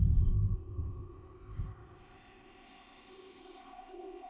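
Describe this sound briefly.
Volantex 757-4 Ranger RC plane's electric motor and propeller whining as it flies overhead.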